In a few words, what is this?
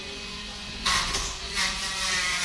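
robot motor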